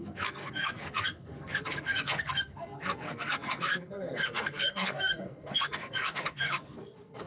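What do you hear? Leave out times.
Hand-turned valve seat cutter scraping a valve seat in a Comet engine cylinder head.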